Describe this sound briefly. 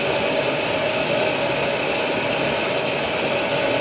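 Girbau commercial front-load washer tumbling a load in water.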